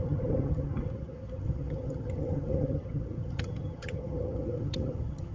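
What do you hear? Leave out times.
Pruning shears being worked into a thick triangle cactus stem.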